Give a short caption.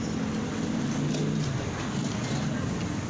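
Motor vehicle engine running close by over steady road traffic noise.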